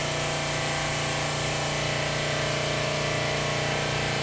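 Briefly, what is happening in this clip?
Harbor Freight double-action, suction-feed airbrush hissing steadily as it sprays paint, over the hum of its air compressor.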